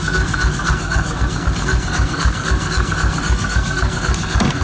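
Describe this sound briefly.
Mechanical power hammer pounding an iPhone on its anvil.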